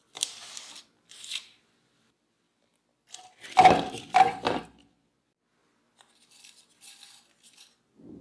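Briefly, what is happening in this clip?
Water poured in a thin stream into a pot of small potatoes.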